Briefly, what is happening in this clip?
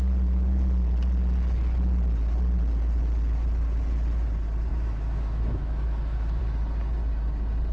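Engine and road rumble of a large vehicle, heard from inside its cab while driving: a heavy, steady low rumble with the engine note shifting in pitch.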